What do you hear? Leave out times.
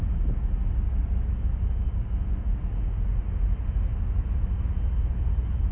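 Steady low rumble of the container ship CMA CGM Thames under way, passing close by as it leaves port.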